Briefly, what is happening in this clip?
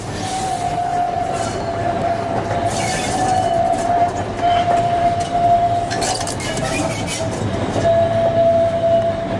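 Steam train's passenger carriages rolling past close by.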